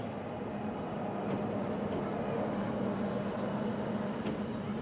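Ex-Tokyu electric train car 7305 pulling slowly out of the station, with wheel and running noise on the rails and a steady low hum.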